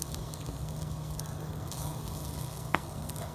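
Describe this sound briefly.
Sauce-coated chicken breasts sizzling on aluminium foil over a grill.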